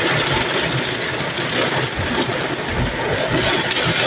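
Heavy rain pelting the car's windshield and roof, heard from inside the car as a steady hiss, with a low rumble underneath.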